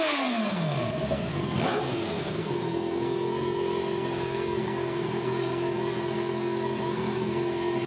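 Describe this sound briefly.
Yamaha XJ6N's inline-four engine being revved repeatedly in short throttle blips, the pitch rising and falling several times.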